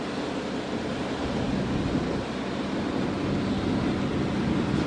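A car engine idling: a steady low hum at a constant pitch, growing slightly louder over the first couple of seconds.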